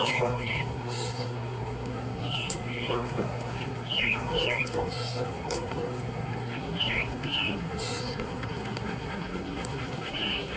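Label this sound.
dog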